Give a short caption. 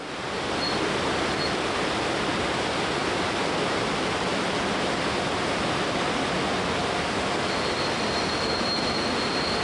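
Steady rushing of a mountain stream.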